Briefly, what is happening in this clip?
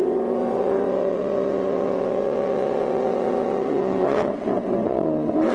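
A 2010 Shelby GT500's supercharged V8 held at steady high revs with the car standing still, its pitch flat for long stretches.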